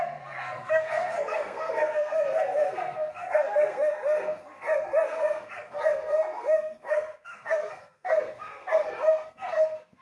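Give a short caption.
Dog whining and yipping in a dense run of high, bending calls.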